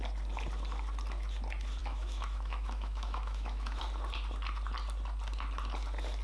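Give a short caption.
Boxer dog licking and slurping yoghurt remains out of a plastic cup: a continuous, irregular run of wet tongue laps and smacks, with small clicks against the plastic.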